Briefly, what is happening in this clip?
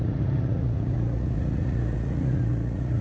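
ATV's single-cylinder four-stroke engine running steadily on the move, with the wind and trail rumble of riding on a dirt track.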